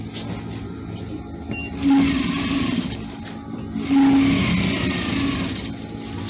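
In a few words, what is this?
sewing machine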